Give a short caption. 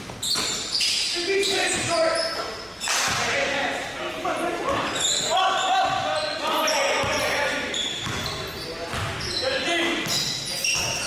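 Basketball game in a gym: a ball bouncing on the hardwood court among players' voices and calls, all echoing in the large hall.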